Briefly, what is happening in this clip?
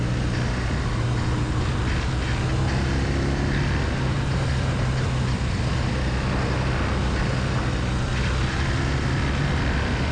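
Motorcycle engine running at speed, heard from on board.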